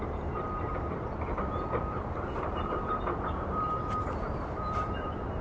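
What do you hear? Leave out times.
Birds calling outdoors.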